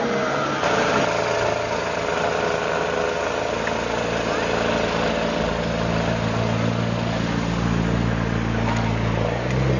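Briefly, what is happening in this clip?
Lamborghini Gallardo V10 running at idle, its pitch rising and falling in short blips.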